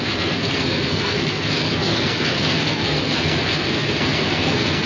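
Children's park mini train ride running along: a steady low drone with the clattering rattle of the open carriage.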